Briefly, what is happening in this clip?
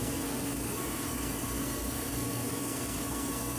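Weeke Vantech 480 CNC router and its vacuum and extraction machinery running: a steady mechanical hum and rush of air with several steady tones.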